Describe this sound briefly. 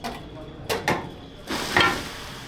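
Hand scraping and rubbing in moulding sand around a propeller pattern in a sand mould, as the mould is shaped.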